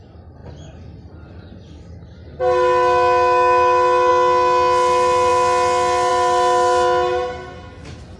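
Diesel locomotive's air horn sounding one long, steady blast of several tones together, lasting about five seconds and starting a little over one and a half seconds in.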